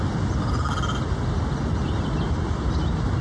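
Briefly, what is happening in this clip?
Steady low rumble of distant freeway traffic.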